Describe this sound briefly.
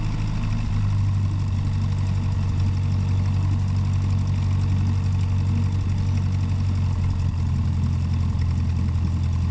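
Cessna's piston engine and propeller running at low power while taxiing, heard inside the cockpit as a steady low drone.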